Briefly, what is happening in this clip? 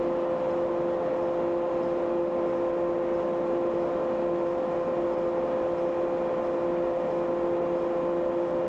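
Fatigue-testing rig running as it loads a component.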